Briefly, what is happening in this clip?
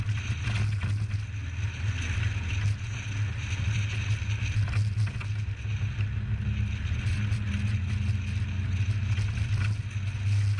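Suzuki Samurai driving at steady road speed: a constant low drone of engine and road noise, dulled by the camera's sealed waterproof case, which the uploader says makes the sound not quite right.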